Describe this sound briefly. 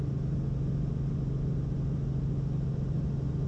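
Helicopter in steady cruising flight, heard from inside the cabin: a loud, unchanging drone of engine and rotors with a strong low hum.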